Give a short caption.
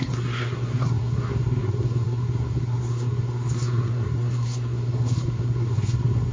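Merkur 37 slant-bar safety razor with an Astra blade scraping through lathered stubble on the neck.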